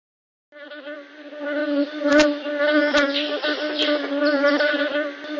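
A flying insect buzzing close by with a steady hum, starting about a second in, broken by a few sharp clicks.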